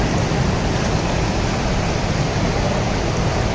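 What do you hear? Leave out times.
Steady rushing of a mountain waterfall and the shallow stream flowing over rocks at its foot.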